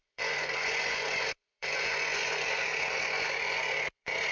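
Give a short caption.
Steady mechanical whirring with a constant low hum, cut by three brief dropouts into silence.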